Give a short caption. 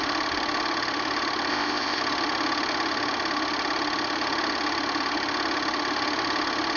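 8mm film projector running: a steady, unchanging mechanical whir with no break or change.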